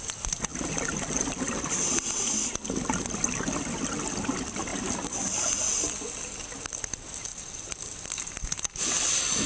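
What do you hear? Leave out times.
Scuba diver breathing through a regulator underwater.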